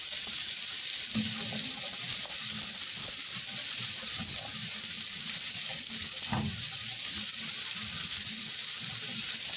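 Peas, carrot strips and green pepper sizzling steadily in melted butter in a nonstick frying pan, with the soft scrape of a silicone spatula stirring them.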